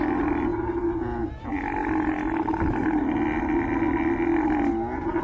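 Camel bellowing in a long, drawn-out groan while being forced into a truck, broken by a short pause about one and a half seconds in. A dull thump sounds about three seconds in.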